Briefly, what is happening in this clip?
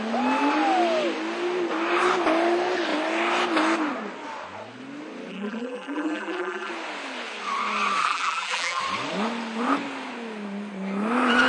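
A car doing a burnout: the engine revs up and down again and again while the tyres squeal.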